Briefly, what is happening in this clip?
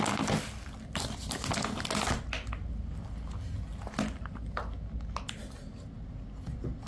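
A plastic pouch of rabbit pellets crinkling as it is handled.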